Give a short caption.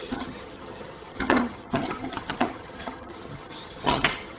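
Lock pick and tension wrench being worked into the keyway of a dimple euro cylinder lock: small, scattered metal clicks and scrapes, a few of them sharper.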